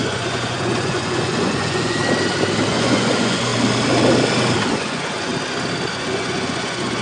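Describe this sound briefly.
Cruiser motorcycle engine heard from the handlebars while riding.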